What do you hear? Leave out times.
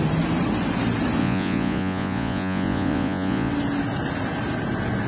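Diesel tractor engines running hard under load as tractors pull against each other.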